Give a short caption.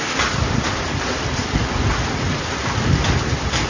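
Steady rain falling.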